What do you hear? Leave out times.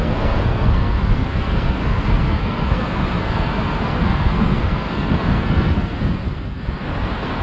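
Gulf surf breaking and washing up a sandy beach, with strong wind buffeting the microphone; the sound shifts abruptly a few times.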